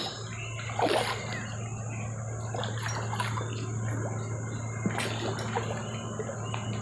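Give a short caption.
A large patin (Pangasius catfish) thrashing at the water's surface close to the bank as it is reeled in, splashing in several bursts.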